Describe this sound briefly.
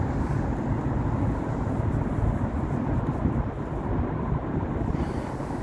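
Steady low rumble of distant city and river traffic, with no separate events standing out.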